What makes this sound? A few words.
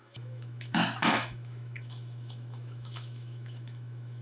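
scissors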